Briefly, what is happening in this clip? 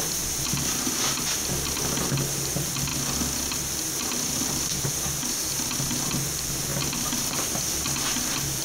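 Burning fabric slip-on shoe crackling, with small irregular ticks and pops as the flames eat the upper. A steady low hum runs underneath.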